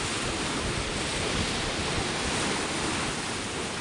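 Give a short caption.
Choppy sea surf washing and breaking on the shore, a continuous rush of water. Wind buffets the microphone throughout.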